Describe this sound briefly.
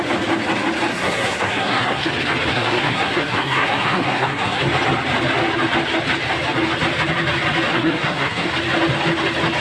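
Stone crusher plant machinery running: a loud, continuous mechanical rattle and clatter.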